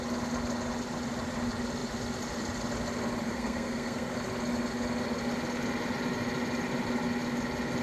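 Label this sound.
blower fan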